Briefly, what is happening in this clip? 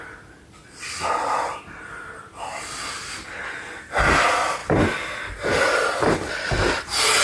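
A person breathing hard and audibly.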